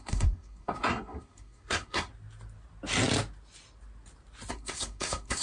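A deck of oracle cards handled and shuffled by hand: a few separate snaps and slides of cards at first, then a quick, even run of light card flicks about five or six a second near the end.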